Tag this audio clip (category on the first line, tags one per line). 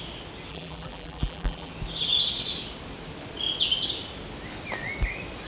Sound effects > Animals
Bird
Birdsong
Singing
Woodland